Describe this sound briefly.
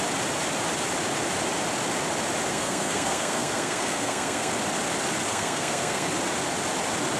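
Tidal rapids rushing steadily on an extra-large flood tide: a loud, unbroken roar of churning whitewater and standing waves.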